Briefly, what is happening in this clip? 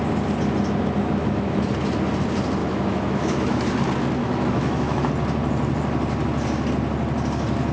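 Inside a moving Iwasaki Bus: engine and road noise as a steady, loud drone.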